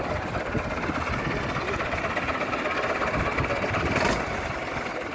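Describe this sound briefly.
Massey Ferguson tractor's diesel engine running steadily, with people's voices over it.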